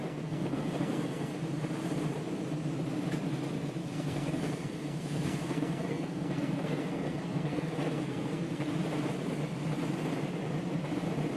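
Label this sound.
freight train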